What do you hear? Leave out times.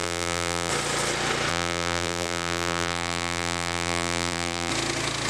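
Woodland Mills HM122 portable bandsaw mill running: its gasoline engine drives the band blade through a log. The engine note shifts a few times.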